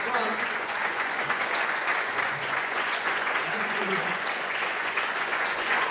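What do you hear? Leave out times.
Audience applauding steadily as the piece ends, with a few voices calling out over the clapping.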